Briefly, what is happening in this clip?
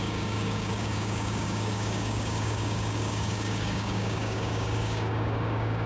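Large circular sawmill blade, driven by a supercharged GM 4-71 two-stroke diesel, ripping an oak cant into fence boards. The diesel runs steadily throughout, and the blade cuts through the wood in stretches.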